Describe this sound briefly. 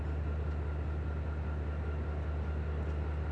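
Diesel-electric locomotive's engine running with a deep, steady drone as it hauls a passenger train slowly over points.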